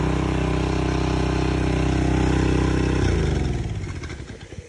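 An engine runs steadily. About three seconds in it is shut off and winds down to a stop.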